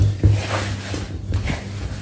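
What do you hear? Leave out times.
Hands rubbing and squeezing damp, crumbly semolina dough against a wooden bowl: irregular soft scraping strokes with a few light knocks, over a steady low hum.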